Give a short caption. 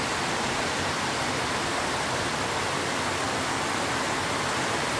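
Heavy rain pouring down, a loud, steady, dense hiss with no let-up.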